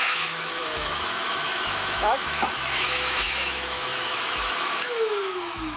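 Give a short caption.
VacMaster 12-gallon, 5 peak HP wet/dry shop vacuum running loud, a dense steady whir with a high whine.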